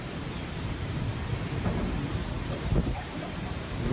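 Torrential storm rain pouring down as a dense, steady hiss, with low rumbles swelling about two and three seconds in.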